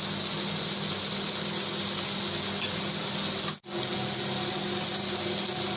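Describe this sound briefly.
Chopped tomatoes and onions sizzling in oil in a kadai while a steel ladle stirs them, scraping and knocking against the pan now and then. The sound breaks off briefly several times.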